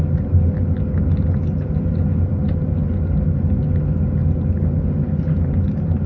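A cat chewing food from a bowl: many small, irregular chewing clicks over a steady low hum.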